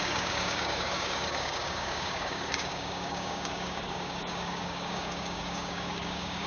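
An engine idling steadily, a low even hum, with a faint tick or two.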